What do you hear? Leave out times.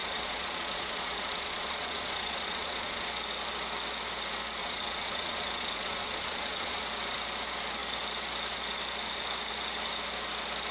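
16mm film projector running, giving a steady, even mechanical noise that does not change.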